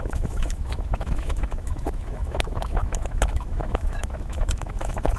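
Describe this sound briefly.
Close-miked chewing and wet mouth smacking while eating chicken biryani and curry, a quick, irregular run of sticky clicks.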